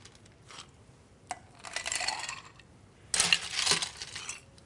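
Ice cubes clinking and clattering into a pint glass of cocktail mix: a few light clicks, a rattle about two seconds in, and the loudest clatter about three and a half seconds in.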